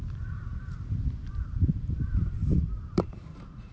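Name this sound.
animal calls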